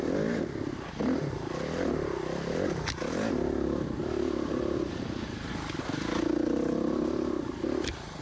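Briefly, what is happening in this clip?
Off-road motorcycle engine running along a dirt trail, its pitch rising and falling as the throttle is worked, with the bike rattling over rough ground and a couple of sharp knocks.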